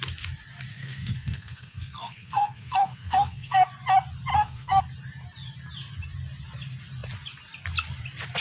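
Poultry calling: a run of about eight loud, evenly spaced calls, roughly three a second, starting a couple of seconds in and stopping about halfway through.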